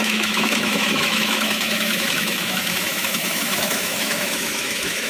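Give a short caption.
N scale model steam locomotive pulling coaches along the track: its small electric motor whirring with a steady hum and the wheels running on the rails.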